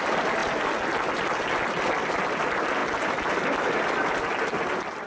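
Audience applauding steadily, the clapping cut off abruptly near the end.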